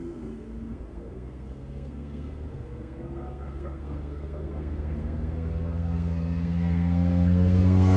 Silverstone Circuit, Towcester, UK - World Superbikes 2004 ... superbikes ...
World Superbikes 2004 ... Qualifying ... part two ... one point stereo mic to minidisk ...
12 June 2004